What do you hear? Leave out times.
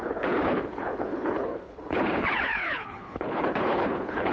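Gunfight on an old film soundtrack.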